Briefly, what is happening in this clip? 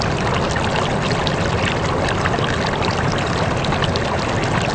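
Steady trickle and splash of circulating aquarium water running into a planted fish tank.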